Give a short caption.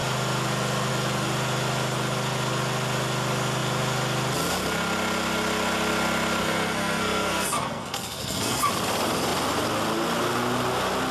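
SCAG Advantage walk-behind mower's 19 hp Kawasaki twin-cylinder engine running steadily.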